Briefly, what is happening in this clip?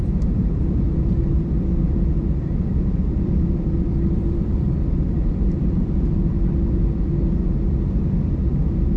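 Airbus A320 cabin noise while taxiing, heard inside over the wing: the jet engines' steady low rumble with a steady hum above it.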